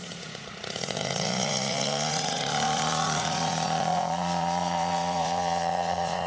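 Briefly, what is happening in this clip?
Gasoline engine of a large radio-control model plane, a DA150 twin-cylinder two-stroke, running under power.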